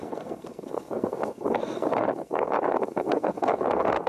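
Strong wind buffeting the microphone in uneven gusts, with rough crackling bursts.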